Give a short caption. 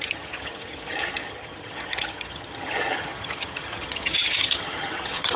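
A set of keys jangling in short bursts of metallic clicks and rattles.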